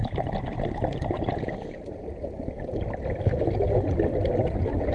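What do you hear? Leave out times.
Scuba regulator breathing heard through an underwater camera housing: long rumbling, gurgling surges of exhaled bubbles, broken a few times by short hissing inhalations through the regulator.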